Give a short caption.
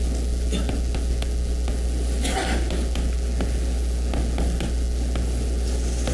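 Writing on a classroom board: irregular short taps and strokes as small plus-minus dipole symbols are drawn, with a couple of longer scrapes, over a steady low mains hum.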